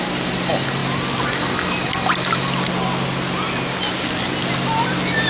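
Shallow water lapping over gravel at the shoreline under a steady low hum, with a few faint clicks and ticks.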